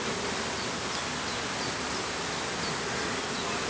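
Steady low buzzing of flying insects, with a few faint short high chirps scattered through it.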